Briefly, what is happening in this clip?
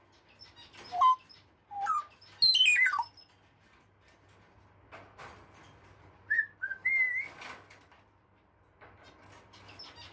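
African grey parrot whistling and calling in short separate phrases.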